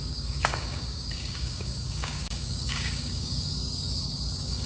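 Insects droning steadily and high-pitched from the surrounding woods, over a low rumble, with a few light footsteps ticking on the concrete floor, the clearest about half a second in.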